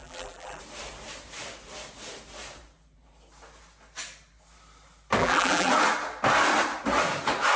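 Rubbing strokes of a hand tool over freshly hung wallpaper, quick and faint at first, then much louder for the last three seconds.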